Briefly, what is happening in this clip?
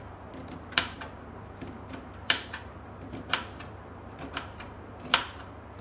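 Kitchen knife slicing cabbage on a wooden cutting board.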